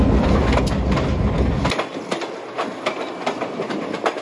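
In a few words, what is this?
train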